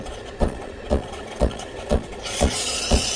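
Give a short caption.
Breville Barista Pro steam wand.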